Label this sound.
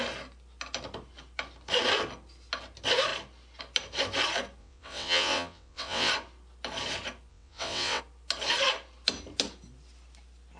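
file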